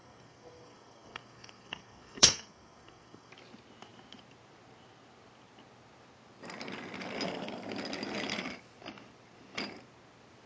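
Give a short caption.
Wooden toy train set being handled.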